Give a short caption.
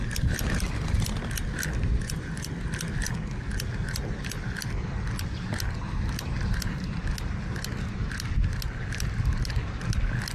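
Spinning reel being cranked to retrieve line.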